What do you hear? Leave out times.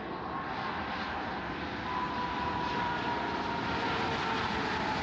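Twin-engine jet airliner landing. Uneven low rumbling on approach gives way after touchdown to a swelling engine roar.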